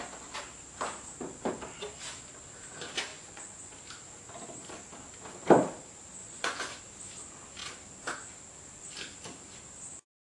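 Scattered knocks and taps of a plastic car bumper and its clamps being handled on a concrete floor, the loudest a single thump about five and a half seconds in. Under it runs a steady high-pitched insect trill, and all sound cuts off abruptly near the end.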